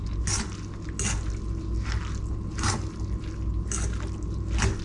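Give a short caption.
Handling a stainless steel mixing bowl of salad.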